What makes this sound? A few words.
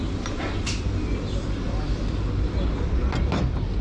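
traffic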